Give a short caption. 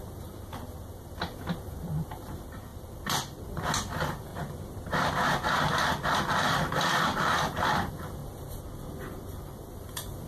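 Handling noise from the printer's acrylic bed and Y-axis frame: scattered clicks, knocks and rubs.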